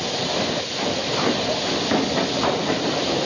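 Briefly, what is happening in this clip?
Railway carriage running slowly along the track, heard from an open window: a steady running din with the wheels clicking over rail joints, and a faint hiss.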